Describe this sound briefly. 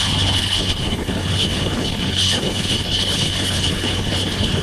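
Large John Deere tractor's diesel engine running steadily under load as it pulls a tillage implement through the soil.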